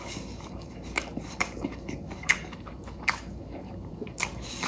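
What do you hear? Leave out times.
A man chewing a mouthful of veggie burger sandwich on soft bread, with scattered sharp wet mouth clicks and smacks.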